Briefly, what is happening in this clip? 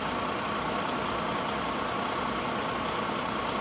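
2013 Volvo D13 inline-six diesel engine idling steadily.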